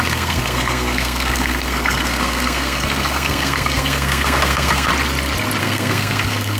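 Tofu pieces deep-frying in hot oil in an electric deep fryer: a steady sizzle and bubbling crackle. About four to five seconds in, a louder cluster of crackles comes as another piece is dropped into the oil.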